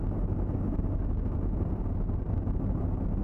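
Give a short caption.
Steady low rumble of road and engine noise inside a moving vehicle's cabin, unchanging throughout.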